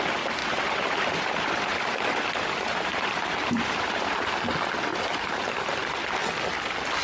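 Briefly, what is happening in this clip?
Steady rain on a shelter.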